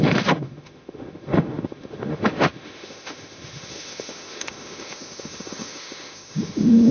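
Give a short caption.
Skis sliding and scraping over snow, with wind rushing on the microphone of a camera carried by a moving skier.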